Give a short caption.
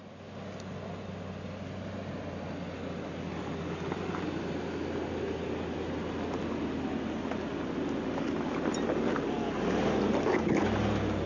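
Land Rover Discovery II engine running at crawling speed as the truck picks its way over rocks, growing louder as it comes close and passes, with tyres crunching on rock.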